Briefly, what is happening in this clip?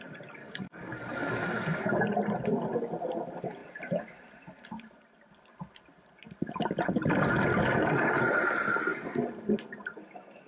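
Scuba diver's regulator breathing underwater.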